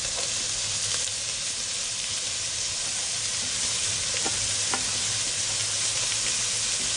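Chopped spinach, green beans and cabbage sizzling as they hit hot oil in a large cooking pot and are stirred with a wooden spoon: a steady frying hiss with a few light scrapes and taps.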